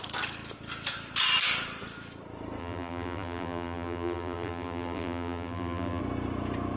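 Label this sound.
gate chain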